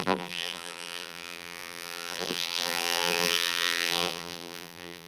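Losi LMT electric RC monster trucks racing: their motors and geared drivetrains whine as they rev up and ease off. A couple of sharp knocks come from the trucks hitting the ground. The whine is loudest for a couple of seconds near the middle, then fades.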